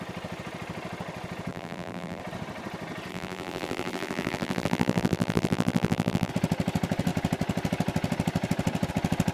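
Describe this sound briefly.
Yamaha MT-03 motorcycle engine running through its exhaust while the bike stands still: idling, and revved up and held higher for stretches.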